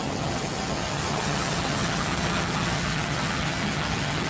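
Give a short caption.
Heavy ocean surf breaking over black lava rocks: a continuous rush of white water that swells as waves crash.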